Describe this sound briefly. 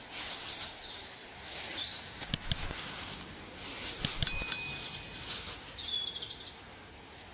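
Raw ground beef worked by hand on a wooden cutting board: a series of sharp knocks and taps on the board.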